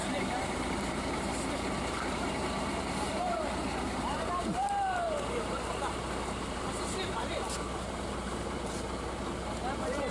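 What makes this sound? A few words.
truck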